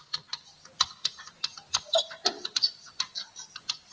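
Chalk writing on a blackboard: faint, irregular taps and short scratches as the letters are formed.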